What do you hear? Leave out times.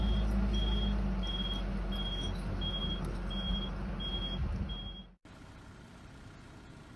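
Heavy snow-clearing machinery running.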